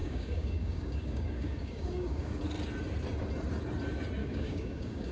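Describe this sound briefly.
Freight train cars, lumber-loaded centerbeam flatcars, rolling past a grade crossing: a steady low rumble with the clickety-clack of wheels over the rails.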